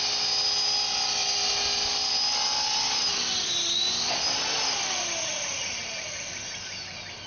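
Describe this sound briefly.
CopterX 450SE electric RC helicopter's motor and rotor blades whining steadily in a hover, the pitch shifting up and down.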